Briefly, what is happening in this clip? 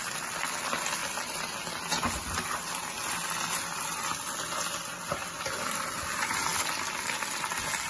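Lettuce leaves stir-frying in a nonstick wok: a steady sizzle, with the wooden spatula scraping and tossing the leaves and a few sharp taps against the pan.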